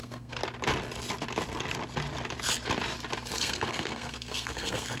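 Toy packaging being handled and opened, with irregular crinkling and crackling and some tearing.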